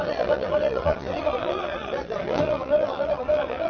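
Several men talking over one another at close range: the chatter of traders crowded around a tomato auction, with prices being called out.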